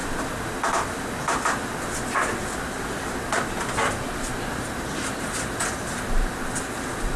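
A string of irregular light clicks and taps as laptop parts are handled, over a steady hiss.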